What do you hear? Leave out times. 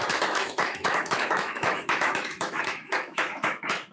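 A small group applauding by hand.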